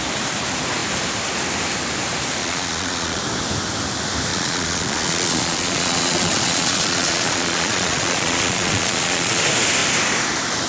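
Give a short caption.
Storm-driven sea surf breaking and washing over a concrete and rock shore ledge, a steady rushing wash that swells louder a few times as bigger waves come in.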